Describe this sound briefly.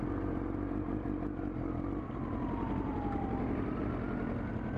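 Emergency-vehicle siren in a slow wail.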